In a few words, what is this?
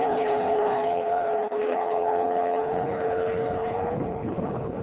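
motorcycle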